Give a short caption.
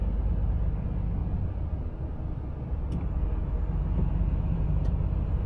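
A Volvo FH Aero truck's diesel engine and tyre noise, heard from inside the cab as the truck picks up speed on a wet road.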